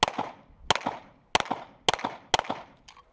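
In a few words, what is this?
pistol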